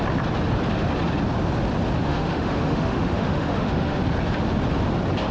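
Tsunami floodwater surging through a harbour, carrying debris: a loud, steady rushing noise with no let-up.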